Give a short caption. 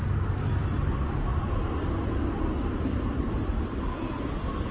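Muni Metro light-rail train pulling into the platform: a loud, steady low rumble.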